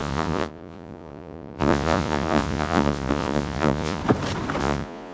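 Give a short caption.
Splashing, crackling water and spray noise in two bursts that start and stop abruptly.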